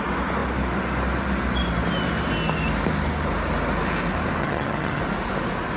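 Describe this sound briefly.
Steady low rumble of a motor vehicle's engine, swelling and fading, with the hiss of outdoor background noise.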